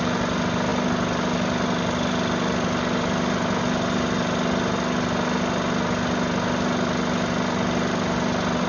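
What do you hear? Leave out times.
Cine film projector running steadily: an even motor hum with the fast, regular chatter of the film moving through the gate, unchanged throughout.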